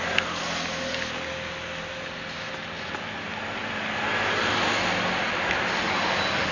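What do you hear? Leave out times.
Steady road traffic.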